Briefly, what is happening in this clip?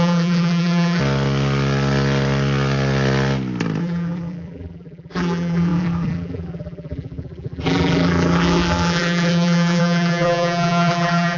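ATV engine revving up and down in short bursts.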